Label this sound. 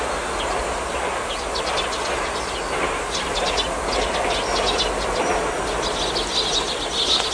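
diesel train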